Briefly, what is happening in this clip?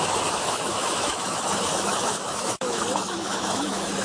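River water rushing and splashing along the hull of a moving tour boat, with the boat motor's faint steady hum underneath.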